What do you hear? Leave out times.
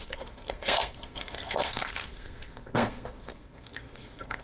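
Foil trading-card pack wrappers crinkling and tearing as they are pulled open by hand, in irregular bursts of crackle with quieter gaps between.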